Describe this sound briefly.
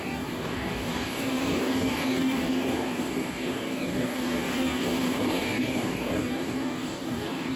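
SBB Re 460 electric locomotive and a long rake of IC2000 double-deck coaches rolling past along the platform as the train pulls into the station. The wheels clack and rumble continuously.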